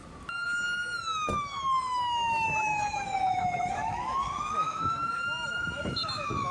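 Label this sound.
siren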